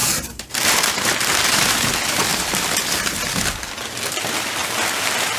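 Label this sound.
packing paper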